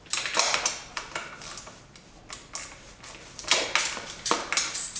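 Hand tool loosening a 10 mm bolt on an air compressor's plastic shroud: irregular bursts of sharp metallic clicking and rattling.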